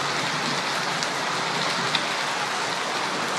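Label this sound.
model train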